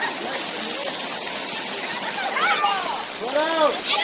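Steady hiss of rain falling over an open sports field, with voices shouting a couple of times in the second half.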